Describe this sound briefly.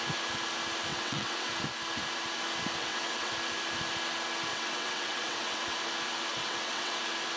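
Small electric fan running steadily as it blows air through the fins of an aluminium transmission-cooler heat exchanger, a steady whir with a constant hum.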